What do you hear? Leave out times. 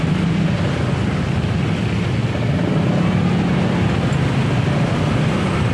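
Motor scooter engines running in a tight, slow-moving jam of motorbikes: a steady low engine hum under general street traffic noise.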